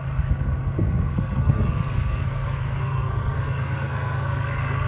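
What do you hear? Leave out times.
Diesel freight locomotive working hard up a grade in the distance.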